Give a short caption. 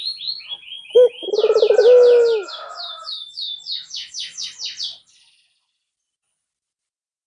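A white (albino) Barbary dove, known in Indonesia as a puter, giving three loud drawn-out coos with an arched pitch.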